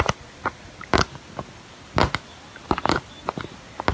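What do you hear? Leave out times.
Plastic LEGO pieces clicking and tapping against a LEGO baseplate as they are handled: a string of irregular sharp clicks.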